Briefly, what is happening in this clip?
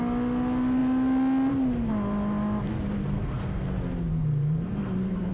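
Car engine heard from inside the cabin under hard driving: the revs climb through the gears with a quick drop at each shift and fall away as the car slows.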